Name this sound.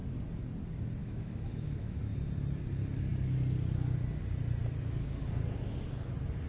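traffic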